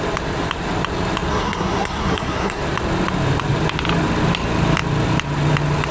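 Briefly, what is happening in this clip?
Hand hammer beating red-hot steel on an anvil as a razor blade is forged.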